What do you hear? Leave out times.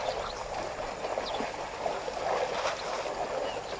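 African elephants splashing and sloshing in a muddy waterhole: a steady rush of moving water.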